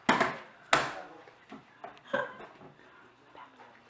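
Two sharp knocks on a wooden tabletop about two-thirds of a second apart, followed by a few fainter bumps.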